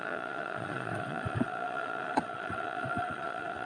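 Small benchtop metal lathe running with its automatic carriage feed engaged: a steady machine whine with a few short knocks about halfway through.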